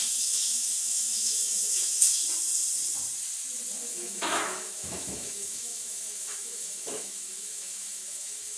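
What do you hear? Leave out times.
Onion sizzling as it fries in a pan.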